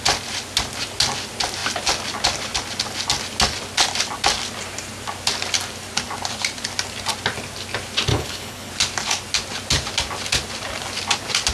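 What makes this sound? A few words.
tapping on paper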